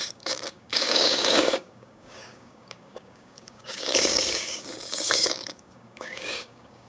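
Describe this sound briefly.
A person eating close to the microphone.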